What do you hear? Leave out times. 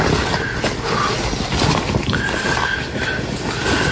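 Zipper on the main compartment of a nylon tactical backpack being drawn open in short, uneven pulls, with the fabric rustling as the compartment is folded open.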